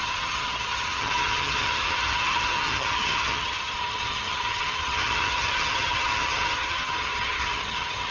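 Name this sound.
band saw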